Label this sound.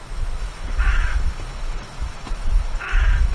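bird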